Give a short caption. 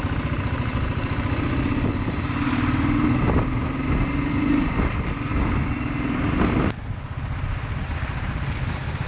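Motorcycle engine heard from the rider's seat.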